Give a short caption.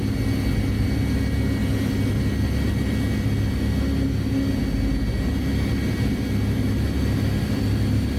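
The left-side rear-mounted Pratt & Whitney JT8D turbofan of a McDonnell Douglas MD-88, heard from inside the rear cabin, running steadily at taxi power. It makes a low, even rumble with a faint high whine over it. Only the left engine is running, for a single-engine taxi.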